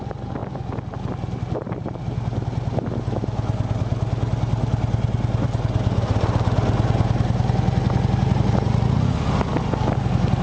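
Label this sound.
motorcycle engine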